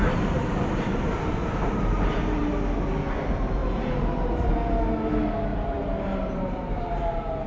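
Nagoya subway 5050-series train running, its GTO-VVVF inverter still on the original, unmodified software. The inverter whine is several tones falling slowly in pitch over the rumble of wheels and track, as the train slows.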